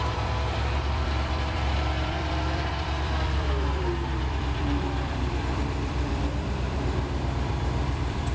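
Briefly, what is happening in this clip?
LPG-fuelled Cat T300 forklift's engine running.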